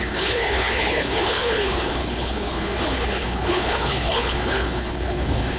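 Radio-controlled off-road buggies running on the dirt track, their motors whining and rising and falling in pitch as several cars accelerate and brake around the circuit.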